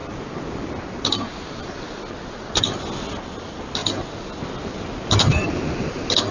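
Scattered sharp clicks from someone working a computer, roughly one every second or so. The loudest is a quick cluster with a dull low knock about five seconds in.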